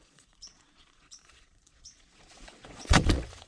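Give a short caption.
Scattered light clicks and rustling from hand-sawing work on a birch tree across the trail, with the sawing itself paused.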